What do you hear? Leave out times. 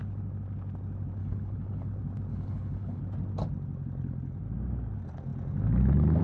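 Mercedes-Benz CLK55 AMG's straight-piped 5.4-litre V8 idling.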